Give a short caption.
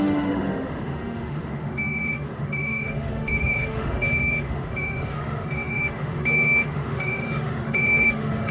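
2018 Case IH Maxxum 115MC tractor's 115 hp FPT diesel engine running as it drives.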